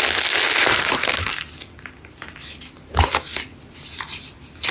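Packaging crinkling and tearing for about a second and a half as an order is opened. It is followed by a few light knocks and clicks as cardboard product boxes are handled.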